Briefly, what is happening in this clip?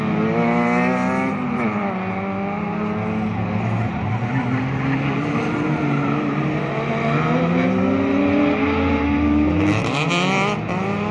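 Several 1.6-litre-class race cars' engines revving, their pitch climbing and dropping again and again as they brake for the turn and accelerate away through the gears, with engines overlapping.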